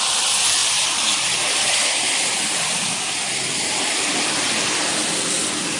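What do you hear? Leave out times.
Tyres hissing on a wet road as a vehicle approaches and passes slowly.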